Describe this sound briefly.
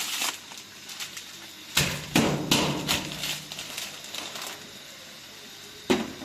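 Pots and dishes being handled: a run of separate knocks and clatters.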